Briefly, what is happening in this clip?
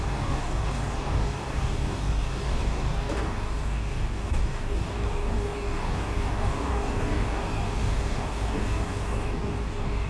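LPG dispenser pump running steadily while it fills a refillable gas bottle, a constant hum and hiss of gas flow, with a few small clicks.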